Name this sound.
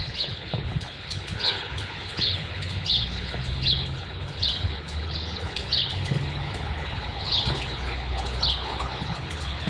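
bird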